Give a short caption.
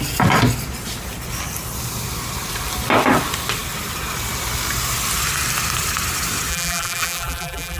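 Liquid nitrogen being ladled into a porcelain mortar.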